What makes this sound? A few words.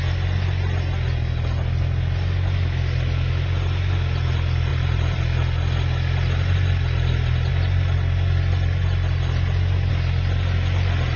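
motorcycle engine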